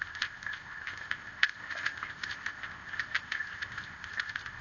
Hydrophones in the Senegal River recording the sounds of sardines feeding from the Faidherbe Bridge. Hydrophones by Jez Riley French, recorded on Zoom H4 recorder.